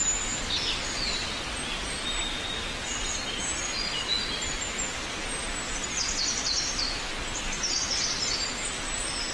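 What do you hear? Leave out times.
Many small birds chirping and twittering: short high calls and quick trills, overlapping and coming and going, over a steady hiss.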